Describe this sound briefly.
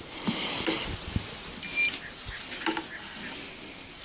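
Insects chirring in a steady, unbroken high band, with a few sharp clicks scattered through.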